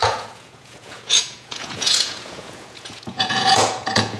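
Tools and pieces of wood being handled on a workbench: a sharp knock, a few short scrapes and rubs, then a brief ringing clink and another knock near the end.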